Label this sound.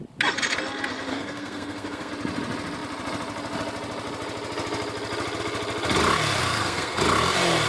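motorcycle engine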